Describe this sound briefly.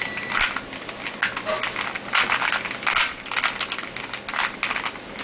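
Type A II 3x3 speedcube being turned one-handed, its plastic layers clicking in quick irregular runs with short pauses between.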